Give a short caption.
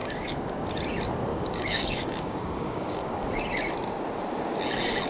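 Steady wash of surf, with irregular short scratchy rasps close to the microphone as a spinning rod and reel are handled.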